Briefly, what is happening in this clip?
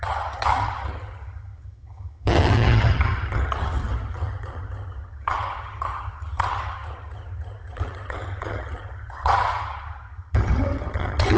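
Table tennis balls being struck by bats and bouncing on the table in a series of sharp, irregular pings that ring on in a large sports hall. A couple of heavier thuds stand out as the loudest moments.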